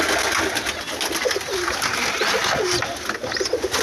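Domestic pigeons cooing in a loft, in short low calls, with a few sharp clicks and knocks among them.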